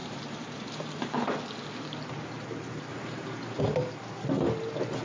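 Kitchen handling clatter at the sink over a steady low hiss: a short knock about a second in, then several louder knocks and rattles near the end as a plastic colander of spinach is picked up.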